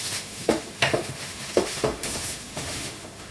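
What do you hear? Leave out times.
Bugaboo Lynx bassinet canopy fabric being pulled around the side and fitted over its frame.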